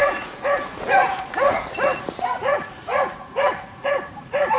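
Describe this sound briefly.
Beagles baying while running a rabbit.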